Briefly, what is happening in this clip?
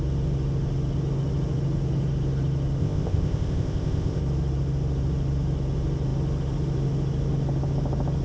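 Helicopter in flight, heard from on board: the rotor and engine make a loud, steady low drone.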